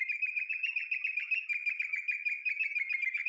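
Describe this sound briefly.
Male white-rumped shama (murai batu) singing loudly: a varied run of sharp, rising whistled notes with short pauses between them.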